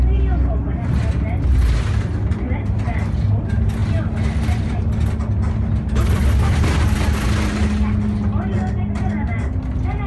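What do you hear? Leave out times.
Inside a moving city bus with automatic transmission.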